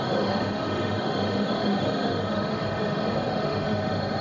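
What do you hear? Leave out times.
Cabin noise of an Agusta A109E Power twin-turbine helicopter during takeoff: a steady turbine whine with several high tones over the rotor's noise.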